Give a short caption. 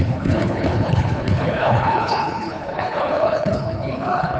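A basketball bouncing repeatedly on a hardwood gym floor during play, mixed with players' shouts echoing in a large hall.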